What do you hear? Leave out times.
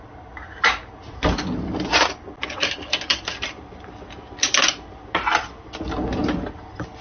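Irregular clicks, knocks and light clatters, like objects being handled.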